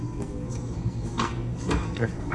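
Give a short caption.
Clicks, knocks and clatter of a convection microwave oven's door and a metal baking pan being handled as the pan is lifted out of the oven and carried.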